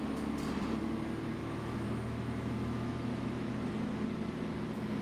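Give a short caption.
Cabin sound of a 2010 Nova Bus LFS city bus under way: its rear-mounted diesel engine and transmission drone steadily, the pitch rising and falling as the bus changes speed.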